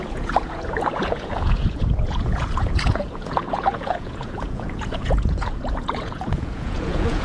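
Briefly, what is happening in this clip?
River water rushing and splashing around a kayak in a shallow riffle, with paddle strokes in the water and wind buffeting the microphone.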